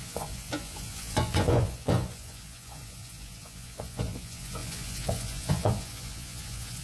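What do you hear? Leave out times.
Wooden spatula stirring and fluffing cooked rice in a pot, with scattered scrapes and knocks against the pot.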